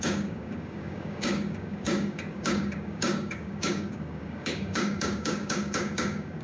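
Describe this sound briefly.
Hammer blows on a hand-held fuller driven into hot steel clamped in a vise.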